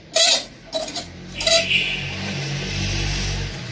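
Clothes hangers clicking and sliding on a metal wardrobe rail as hanging clothes are pushed along and rearranged: three sharp clicks in the first two seconds, the loudest about half a second in. This is followed by a longer rustle of fabric being handled.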